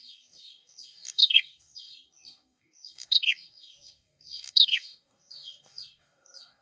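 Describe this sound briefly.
Prenjak singing.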